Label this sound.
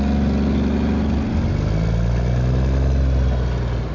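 garbage truck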